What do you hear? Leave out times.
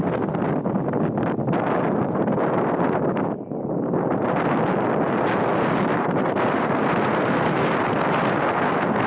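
Wind blowing hard across the microphone in loud gusts, with several brief lulls.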